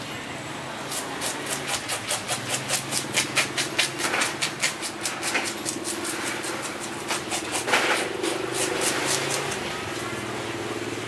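Metal fish scaler raking the scales off a snakehead fish on a wooden chopping block: a long run of quick scraping strokes, about five a second, over a steady low hum.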